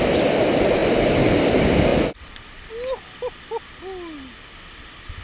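Wind rushing over a helmet-mounted GoPro during a bungee jump, cutting off abruptly about two seconds in. After that come four short, soft pitched calls, the last one longer and falling in pitch.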